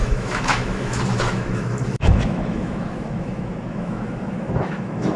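Soft rustling and light knocks of people moving about a small room, over a steady low hum.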